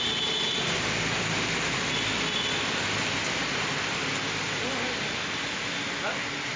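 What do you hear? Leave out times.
Street noise: passing traffic and men's voices.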